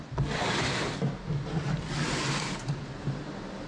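A plastic storage tote lid being handled, with rustling, scraping bursts and a sharp knock about a second in, over a steady low mechanical hum.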